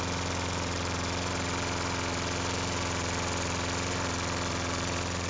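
Walk-behind rotary lawn mower engine running steadily at a constant speed. The owner believes it is running on gasoline vapor drawn through a clear line from a jug holding a little liquid gas.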